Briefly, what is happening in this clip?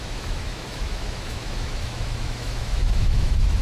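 Steady rushing hiss of outdoor ambience with a low rumble.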